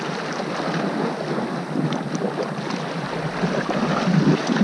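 Sea wind blowing across the microphone over small waves washing against a rocky shore, a steady rushing noise.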